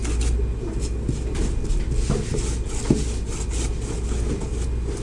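Paintbrush strokes on a cardboard box, a soft scratchy brushing, over a steady low hum.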